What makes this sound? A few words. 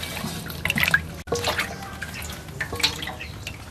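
skin peeling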